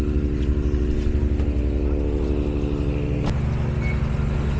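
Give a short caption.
Tugboat's diesel engine running steadily with a low, even drone and rumble.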